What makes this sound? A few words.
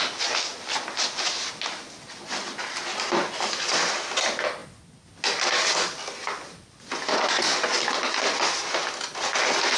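paper bag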